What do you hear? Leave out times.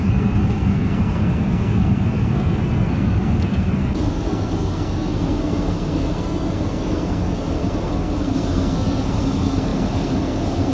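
Steady rushing cabin noise inside a Boeing 787-9 airliner in flight.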